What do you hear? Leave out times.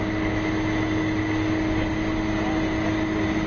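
Crane engine running steadily with a constant whine while the crane hoists a heavy load.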